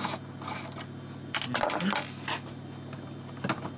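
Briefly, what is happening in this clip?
Plastic scraping and clicking as the projector lens unit of a Mercedes-Benz headlight is worked loose from its housing by hand.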